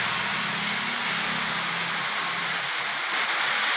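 Steady rain, with a low hum that fades away about two seconds in.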